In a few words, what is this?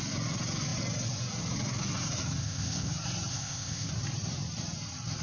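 vehicle engine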